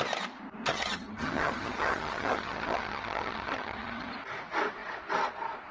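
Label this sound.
hand saw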